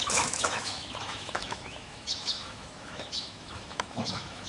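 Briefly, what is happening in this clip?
Standard poodles play-fighting, making short dog noises that come in irregular bursts, several of them louder than the rest.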